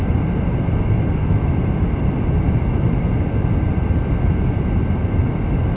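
Steady low rumble of background noise with no distinct events: room tone.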